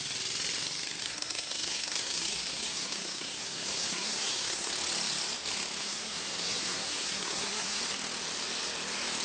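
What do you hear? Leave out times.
Go-kart's Briggs & Stratton small engine running steadily at high revs as the kart circles the vertical wooden wall of the drome.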